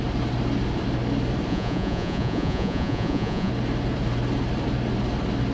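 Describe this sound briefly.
Half-horsepower electric motor running steadily inside a closed box, spinning an aluminium disc of magnets under copper bars to make heat, with a constant low hum over the rush of air from an inline duct fan. The sound does not change.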